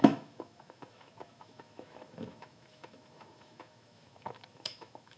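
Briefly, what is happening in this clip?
Close-miked wet chewing and biting of dragon fruit, with many small mouth clicks.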